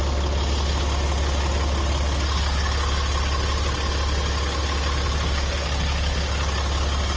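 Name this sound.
truck engine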